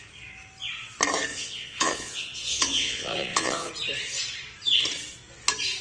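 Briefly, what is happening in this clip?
A spoon stirring vermicelli as it fries in ghee in a kadhai, scraping and clinking against the pan again and again at an uneven pace.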